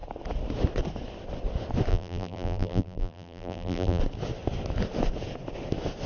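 Several people's footsteps crunching on packed snow, a dense run of short crackling clicks over a low rumble of handling noise from the hand-held camera.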